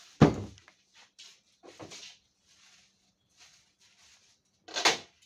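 Knocks and clatter of items being taken out of an open refrigerator, with plastic-bag rustling. There is a sharp thump less than half a second in and another loud one near the end.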